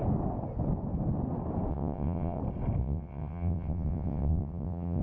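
Steady wind buffeting the microphone aboard a sailing yacht under way, a loud low rumble.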